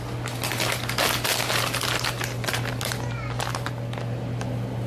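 Foil crisp packet (a bag of Lay's French Cheese chips) crinkling as it is picked up and handled. The crackling is thickest in the first three seconds, loudest at about one and a half seconds, and thins out after that.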